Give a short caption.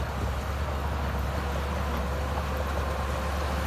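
Shantui crawler bulldozer's diesel engine running steadily under load as it pushes sand, with a deep steady drone.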